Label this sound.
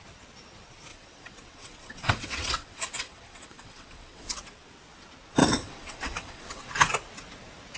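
laptop parts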